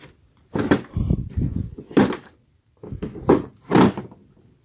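A chrome 24-inch breaker bar knocked and rolled across the hard plastic lid of a blow-molded tool case: several clunks and metallic clatters, the loudest about two seconds in and about four seconds in, with low rolling and scraping between them. The bar is being rolled to check whether it is bent.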